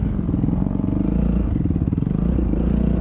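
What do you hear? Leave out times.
Dirt bike engine running under way, its revs rising and falling.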